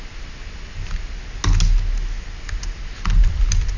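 Typing on a computer keyboard: scattered key clicks with dull thuds, in two denser flurries of keystrokes about halfway through and near the end.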